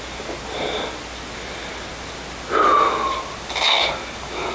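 A man breathing hard from the exertion of heavy incline bench press, with short exhales and a sharp snort about three and a half seconds in.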